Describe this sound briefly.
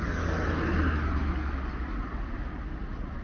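Road traffic on a multi-lane city street: cars driving past one after another over a steady low rumble.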